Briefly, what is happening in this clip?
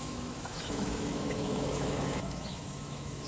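Outdoor background noise.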